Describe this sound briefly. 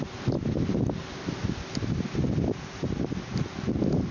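Wind buffeting a handheld camera's microphone in uneven gusts, with irregular low thumps of handling.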